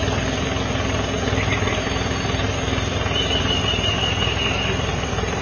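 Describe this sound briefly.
Steady high-pitched drone of insects, with a faint steady low hum beneath it.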